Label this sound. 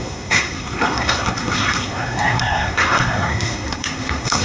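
hand tools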